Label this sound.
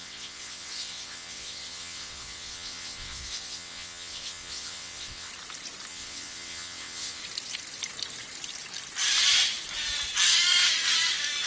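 spring water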